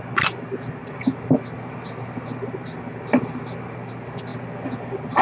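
Five sharp clicks and taps of a vintage Rolex 6694 watch movement and small tools being handled on a wooden movement holder on a workbench. The first click is the loudest. Faint, quick, high ticking runs under them.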